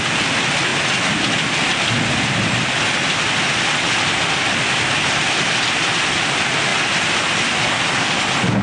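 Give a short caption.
Heavy rain and hail falling hard on a deck and metal patio furniture, a dense steady hiss.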